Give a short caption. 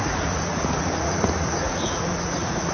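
Steady, high-pitched chorus of insects buzzing without a break.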